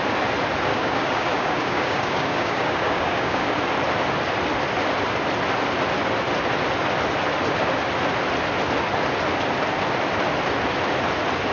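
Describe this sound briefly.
Steady rain falling on corrugated metal roofs, an even hiss that does not let up or change.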